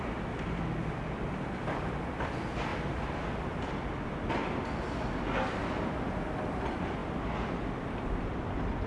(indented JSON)
{
  "title": "Kaohsiung Station - Train traveling through",
  "date": "2012-03-29 17:05:00",
  "description": "Train traveling through, Sony ECM-MS907, Sony Hi-MD MZ-RH1",
  "latitude": "22.64",
  "longitude": "120.30",
  "altitude": "5",
  "timezone": "Asia/Taipei"
}